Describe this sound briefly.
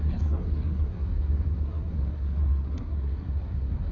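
Car interior noise while driving: a steady low rumble of engine and road heard inside the cabin.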